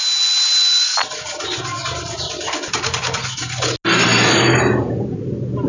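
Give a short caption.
Handheld rotary tool with a pink grinding stone grinding the steel face of an axe head: a steady high whine over a hiss.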